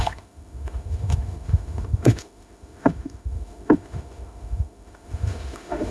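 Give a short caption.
Fishing net being hauled by hand into an outrigger boat: scattered knocks of the net and floats against the hull.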